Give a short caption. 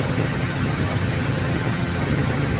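Steady drone of a suction pump running, drawing greasy sludge out of a septic tank through a large hose.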